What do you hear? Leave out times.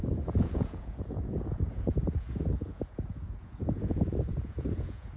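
Wind buffeting a GoPro Hero 9's microphone in uneven gusts.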